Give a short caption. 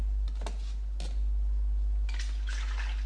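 Rustling and small clicks as a dry yeast sachet is handled and pitched into a plastic fermenter bucket.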